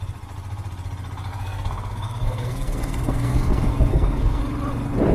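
Motorcycle engine running at low speed in slow traffic, getting steadily louder, with wind buffeting the microphone from about four and a half seconds in.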